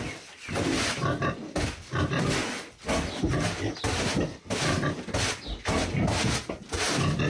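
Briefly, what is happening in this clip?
Heavily pregnant sow near farrowing grunting and moving about in her pen, over repeated scraping strokes of a broom sweeping the floor.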